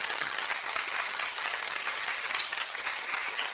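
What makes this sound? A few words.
applause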